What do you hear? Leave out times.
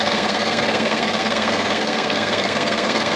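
Standard 8 cine projector running steadily with an even mechanical whirr and fixed hum tones, heard under the transferred silent film rather than any sound from the scene.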